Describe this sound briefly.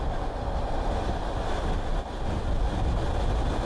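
A car driving along at a steady pace: continuous road and tyre noise with a low rumble, with no sudden events.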